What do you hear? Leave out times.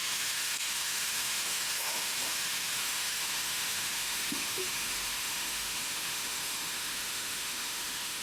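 Thinly sliced beef and onion sizzling in a small frying pan over a gas flame: a steady hiss that slowly dies down.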